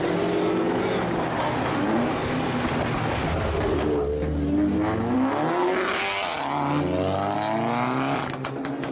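Modified car engines revving hard as cars pull away, the pitch climbing and dropping with each rev. One car passes close about five and a half seconds in, and a quick run of sharp pops comes near the end.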